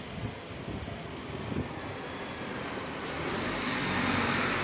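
Diesel bus engine idling with an uneven rattle. A coach then drives past close by, and its engine and tyre noise swells to the loudest point about four seconds in.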